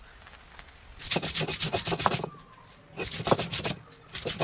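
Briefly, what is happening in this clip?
Stone roller grinding fresh Bermuda grass on a flat stone grinding slab, crushing it to a paste.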